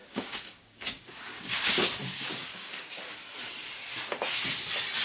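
Packaging noise from a gas cooktop being handled in its box: styrofoam blocks and cardboard rubbing and rustling, with several knocks. The loudest knock comes at the very end.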